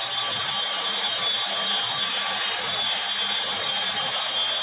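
MAHO MH400E CNC milling machine running steadily, spindle turning and flood coolant flowing while it drills holes for M6 threads: an even machine hum with a constant high whine.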